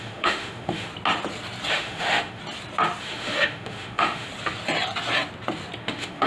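A wooden spatula stirring and scraping lumps of desi jaggery around in oil in a non-stick kadai as the jaggery melts, with irregular sharp knocks of the spatula against the pan.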